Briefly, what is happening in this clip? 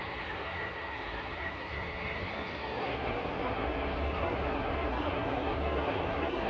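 Jet airliner's engines running with a whine that rises steadily in pitch over a broad rushing noise, growing gradually louder.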